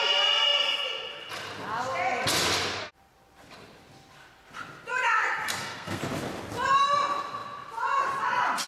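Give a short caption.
High-pitched shouted calls echoing in a large hall.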